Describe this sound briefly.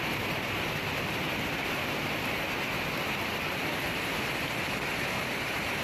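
Steady rushing hiss of wind through the trees.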